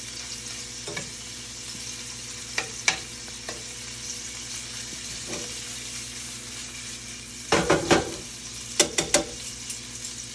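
Italian sausage sizzling steadily as it browns in oil in a skillet, with scattered clicks and clacks of metal tongs turning the pieces. The loudest clatter comes about eight seconds in, followed by three quick clicks.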